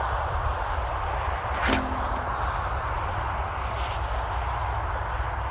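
Steady wind rumbling and buffeting on the microphone, with one sharp snap about two seconds in as a rock is thrown with a rope sling.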